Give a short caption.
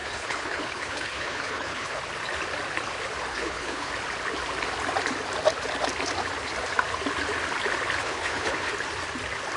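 Shallow stream flowing steadily, with a few sharp knocks.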